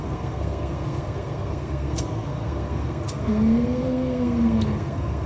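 Steady low background hum with a few light spoon clicks. About two-thirds of the way in, a woman hums an appreciative "mmm" for over a second as she tastes food from a spoon, the pitch rising and then falling.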